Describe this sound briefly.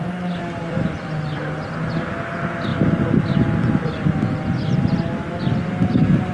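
A steady drone of several held tones, wavering slightly in pitch, with short falling high chirps of small birds repeating over it and a light rustle underneath.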